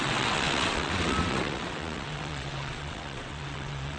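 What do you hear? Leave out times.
Sea waves breaking and washing over shoreline rocks.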